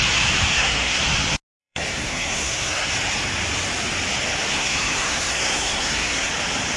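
Heavy rain pouring down with gusting wind buffeting the microphone, a steady hiss with a low rumble beneath. It breaks off in a brief silence about one and a half seconds in, then carries on unchanged.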